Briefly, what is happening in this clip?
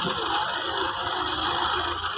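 Farm tractor engines running.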